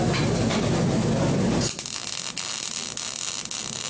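MIG welding arc on steel horseshoes, a steady hiss with irregular crackling that starts abruptly about two seconds in, after a low rumble.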